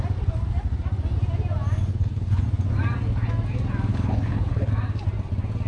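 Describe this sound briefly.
Crowded market alley: many people talking at once, over a motorbike engine running at low speed close by, its hum swelling several times as it edges through the crowd.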